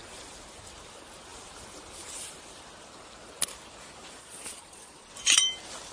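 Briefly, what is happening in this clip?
Old glass bottles and shards being handled and set down among stones on sand.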